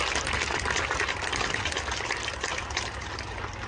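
Applause from a small audience: many separate hand claps in an irregular patter.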